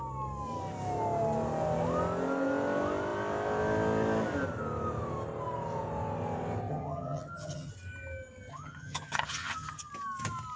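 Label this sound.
police siren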